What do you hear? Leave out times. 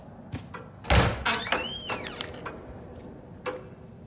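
Scattered small clicks and knocks.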